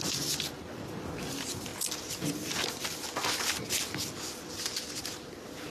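Soft rustling of paper with small scattered clicks and knocks, as a book and its pages are handled.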